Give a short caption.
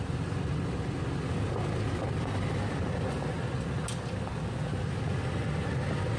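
Toyota 4Runner's engine running steadily at low revs as the SUV crawls over a rocky dirt trail.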